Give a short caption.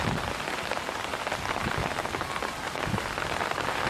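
Downpour of heavy rain on hard surfaces: a steady hiss of dense drop impacts.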